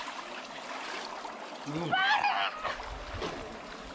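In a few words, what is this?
pool water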